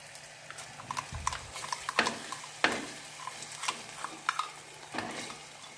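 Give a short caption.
Steel spoon scraping and knocking against a clay cooking pot in irregular strokes as onions and tomatoes are stirred, with a faint sizzle of frying underneath.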